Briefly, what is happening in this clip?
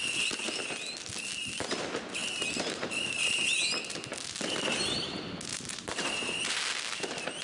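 Consumer firework batteries and single shots, linked by fuse, firing one after another: a long run of launch pops and bursting bangs, with a high whistling that comes and goes between them.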